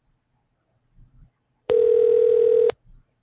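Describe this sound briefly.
Ringback tone of an outgoing Skype call.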